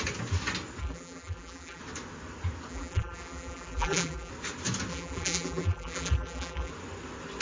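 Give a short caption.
Baby squirrels scrambling around a wire-mesh cage: irregular light knocks, clicks and thumps as they climb the mesh and branches.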